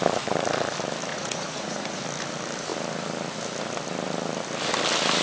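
Kitten purring steadily, with a louder noise for about a second near the end.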